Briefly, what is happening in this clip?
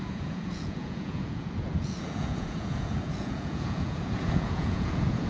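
Wind blowing across the microphone, a steady low rumble, with surf breaking on the beach beneath it.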